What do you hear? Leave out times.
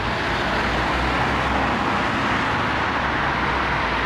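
Road traffic going by: a steady wash of passing vehicles.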